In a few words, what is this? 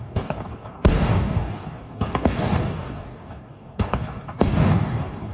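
fireworks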